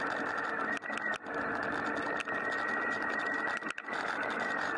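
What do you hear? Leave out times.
Motorcycle running at a steady speed, engine and road noise with a high whine that slowly wavers up and down in pitch, and a few brief dips in loudness.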